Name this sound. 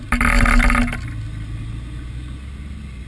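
off-road vehicle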